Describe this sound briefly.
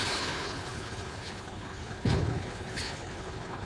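Truck engine running.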